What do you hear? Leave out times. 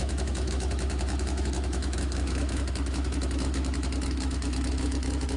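Honda four-cylinder engines with locked VTEC, two in turn. First, a turbocharged D16 in a Civic hatchback runs with a steady low drone.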